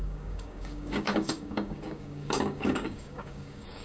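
Small mounting hardware (screws and spacers) clinking and knocking against the plastic back of a flat-screen TV as it is fitted, in two short clusters of clicks, the second the loudest.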